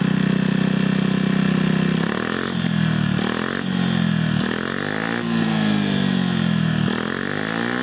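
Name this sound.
scooter exhaust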